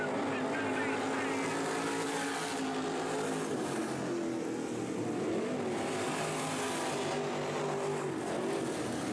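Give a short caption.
A pack of dirt late model race cars, V8 engines running hard around the oval, loud and steady, the engine pitch rising and falling as the cars accelerate and lift through the turns.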